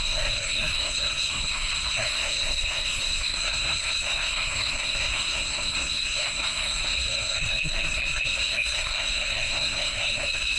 顏氏牧場, 桃米里, Taiwan - Frogs chirping and Insect sounds
Frog sounds, Insect sounds